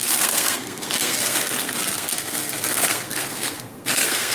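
Plastic wrapping crinkling and rustling as thin wooden trays are handled, in irregular bursts with two short lulls.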